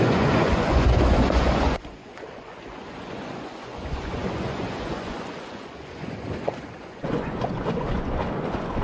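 Small waves washing onto a sandy beach with wind buffeting the microphone, then water splashing around a person wading in and swimming. The sound changes abruptly, dropping about one and a half seconds in and coming back up about two-thirds of the way through.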